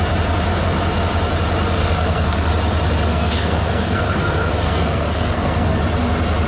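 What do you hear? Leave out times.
Passenger train running along the line, heard from on board: a steady rumble of wheels on rail with thin high wheel squeal at times.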